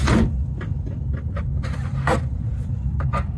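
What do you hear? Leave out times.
Scattered light clicks and knocks of a plastic in-channel window deflector being handled and pressed into the door's window channel.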